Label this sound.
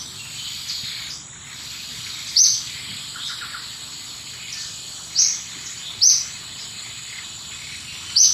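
bird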